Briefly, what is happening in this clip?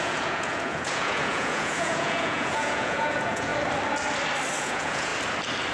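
Ice hockey game in a rink: voices calling out and talking through most of it, over a steady bed of rink noise, with scattered sharp knocks of sticks and puck.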